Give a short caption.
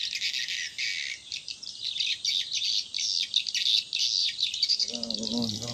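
Birds chirping and twittering without pause, a dense, high-pitched chatter.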